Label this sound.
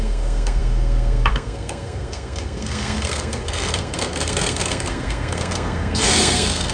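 vibration transducer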